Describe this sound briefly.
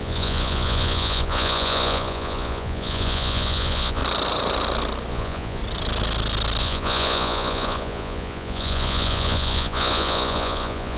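Tabby-and-white domestic cat purring continuously.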